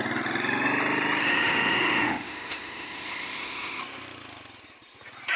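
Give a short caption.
Small motorcycle engine idling with an even putter.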